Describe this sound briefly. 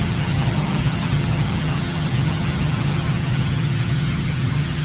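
Massey Harris 726 combine harvester running while harvesting: a steady low engine rumble under a rushing noise.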